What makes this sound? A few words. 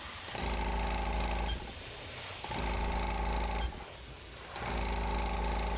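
airbrush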